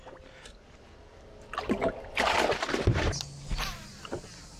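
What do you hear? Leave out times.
Knocks and handling noise in a boat.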